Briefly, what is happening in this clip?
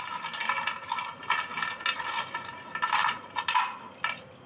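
White slate pencils stirred and tumbled by hand in a clay bowl, clattering and clinking bright against each other and the bowl in bursts.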